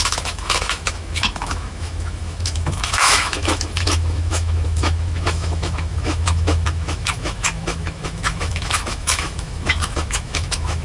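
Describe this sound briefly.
Crisp iceberg lettuce leaves crackling and tearing as they are pulled off the head and handled.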